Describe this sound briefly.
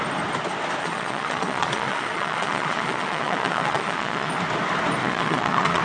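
Miniature railway train running steadily, heard from its rear carriage: an even rolling noise of the carriages on the track behind a small steam locomotive.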